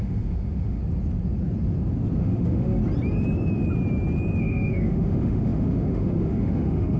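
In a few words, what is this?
airliner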